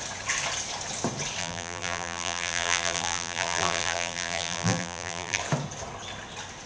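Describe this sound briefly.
Kitchen tap running into a stainless-steel pot of watercress as the leaves are rinsed by hand, with water splashing and dripping and a few light knocks.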